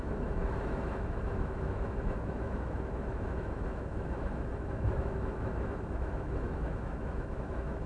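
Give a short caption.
Steady road noise of a car driving at highway speed: tyre rumble and engine hum heard from inside the cabin.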